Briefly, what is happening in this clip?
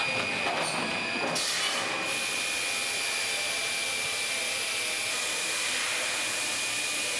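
Industrial machine for making 5-litre plastic containers running steadily with a constant high whine.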